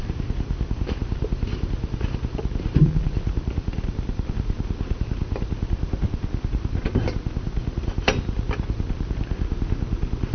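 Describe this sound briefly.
Scattered clanks and knocks of a homemade metal snowmobile dolly being handled and fitted under a snowmobile, over a steady low rumble.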